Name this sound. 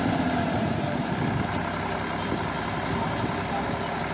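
tractor engine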